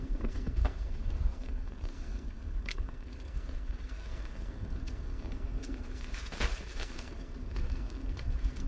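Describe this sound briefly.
A mountain bike ridden fast down a dirt singletrack, heard from a camera on the bike or rider: a steady rumble of tyres rolling and wind on the microphone, with rattles and clicks from the bike over roots and bumps.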